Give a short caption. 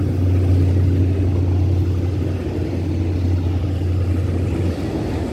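Diesel locomotive of a passenger train passing close by.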